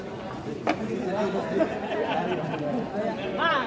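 Chatter of a crowd: many voices talking over one another at close range, with a sharp knock about a second in.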